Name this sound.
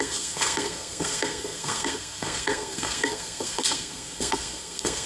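footsteps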